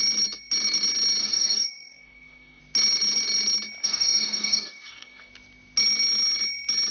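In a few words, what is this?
telephone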